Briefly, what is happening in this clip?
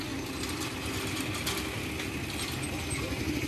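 Street traffic: the engines of auto-rickshaws, motorcycles and cars running and passing by as a steady low rumble, with voices in the background.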